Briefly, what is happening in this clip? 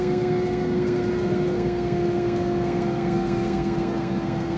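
Scania N230UD double-decker bus heard from inside, running with the steady vacuum-cleaner-like "hoovering" whine these Scanias are known for, over a low rumble.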